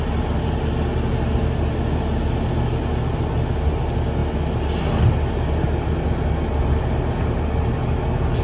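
Garbage truck's engine running at a distance, a steady low rumble, with two short sharp sounds about four and a half seconds in and near the end.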